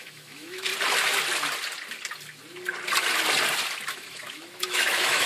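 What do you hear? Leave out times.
Waveforce 14 kg top-loading washing machine agitating a load of jeans in water.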